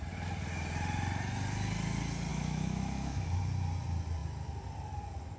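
Bajaj Pulsar 150 motorcycle's single-cylinder four-stroke engine running as the bike rides past, its note rising and then falling, and fading away near the end.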